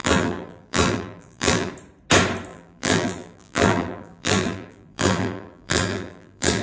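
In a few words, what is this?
hatchet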